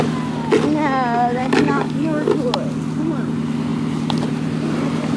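A steady, low engine drone runs throughout. A few sharp knocks and a brief wavering voice come over it about a half to one and a half seconds in.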